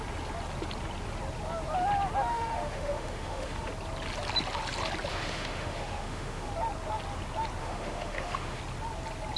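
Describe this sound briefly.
Waterfowl calling.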